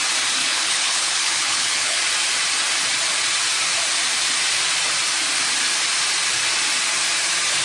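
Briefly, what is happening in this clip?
Water running steadily into the kitchen sink and down the drainpipe, a constant rushing hiss; the drain is flowing freely now that the blockage is cleared.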